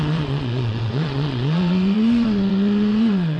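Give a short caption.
A 2021 BMW S1000R's short-stroke inline-four engine under way, revved up and dropping back several times as the throttle is worked.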